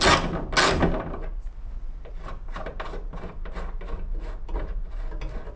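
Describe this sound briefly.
Hand ratchet wrench clicking through repeated strokes as bolts are undone during disassembly of the car's front end.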